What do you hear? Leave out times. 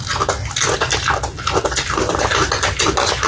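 Pet pig chewing a carrot: quick, irregular crunching.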